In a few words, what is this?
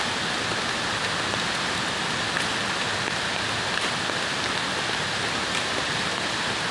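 river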